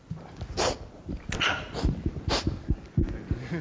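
Microphone handling noise: irregular rustles and breathy puffs with a few soft bumps, the loudest about one and a half seconds in.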